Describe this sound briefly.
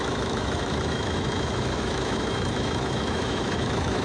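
Diesel engines of farm tractors and a JCB 3DX backhoe loader running steadily as the backhoe digs and loads soil, with a held pitched tone over the engine noise.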